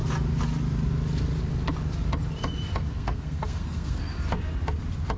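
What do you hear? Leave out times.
A meat cleaver chopping roast meat on a thick round wooden chopping board.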